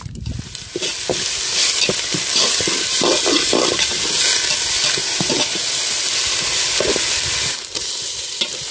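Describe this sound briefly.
Onions and paste sizzling in hot oil in an aluminium pot, with a metal spatula stirring and scraping against the pot in sharp clicks.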